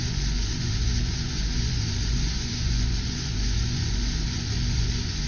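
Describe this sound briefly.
Marine air-conditioning units running.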